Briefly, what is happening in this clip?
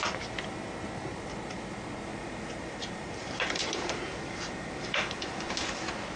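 Handling noise from an AR-15 rifle: scattered sharp clicks and clacks in small clusters.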